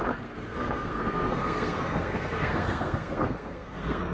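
Steady rumble of traffic and a moving vehicle heard while riding along a highway, with a few brief knocks.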